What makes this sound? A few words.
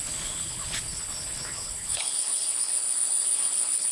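insects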